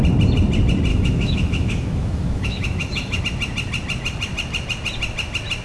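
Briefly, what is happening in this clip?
A bird's high, rapid trill held at one steady pitch, in two runs.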